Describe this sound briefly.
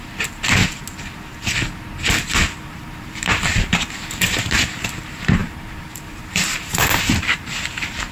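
Nylon cat play tunnel rustling in short, irregular bursts as a cat moves and paws at a feather wand toy inside it.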